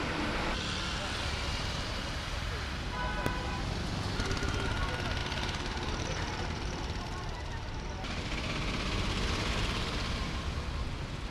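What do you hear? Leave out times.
Steady street traffic noise with a low rumble of passing vehicles, a few short horn toots and background voices mixed in.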